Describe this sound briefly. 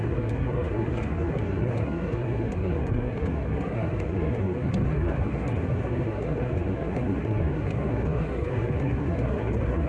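Steady drone of a car's engine and tyres on the road, heard from inside the cabin while driving.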